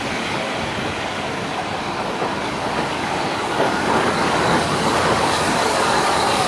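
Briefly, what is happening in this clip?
A slow-moving train of coaches and a steam locomotive rolling past close by, wheels clicking over the rail joints.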